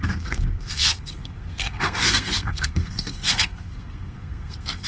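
Card gift tags rustling and scraping against each other and the paper pocket as fingers lift and shift them, in several short soft rustles.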